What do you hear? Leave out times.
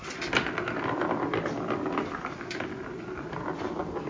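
Plastic balls rolling and rattling around a circular plastic cat-toy track as a kitten bats them, with many small clicks as they knock along the track.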